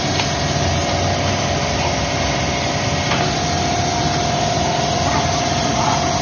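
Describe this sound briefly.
A steady hiss.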